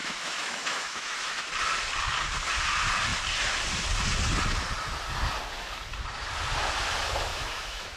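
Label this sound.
skis on snow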